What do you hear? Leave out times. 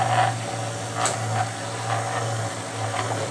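Hand-held stick blender running in a glass bowl of cold-process soap batter (oils with lye water), blending it while it is still thin.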